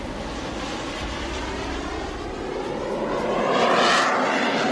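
Fighter jet flying past overhead: steady jet engine noise with a sweeping, phasing whoosh, swelling to its loudest about three and a half seconds in.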